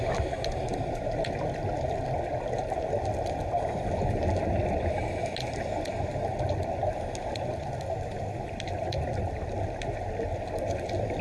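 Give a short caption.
Muffled underwater sound through a GoPro's waterproof housing: a steady low rumble of water with scuba divers' exhaled bubbles gurgling, and a few sharp clicks.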